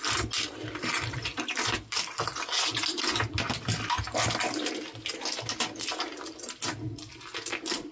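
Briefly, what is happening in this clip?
Hands kneading and squishing a large mass of slime mixed with beads, foam balls and sequins: irregular wet squelches and sticky clicks.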